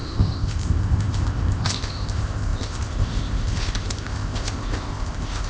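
Footsteps on paving: irregular short clicks over a steady low rumble, with a couple of brief high chirps.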